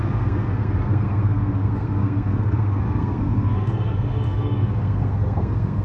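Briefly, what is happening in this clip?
Steady low rumble of street traffic.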